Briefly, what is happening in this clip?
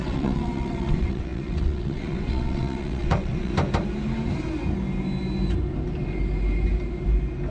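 5-ton electric forklift at work: a steady motor hum over a low rumble, with tones that come and go as the motors run.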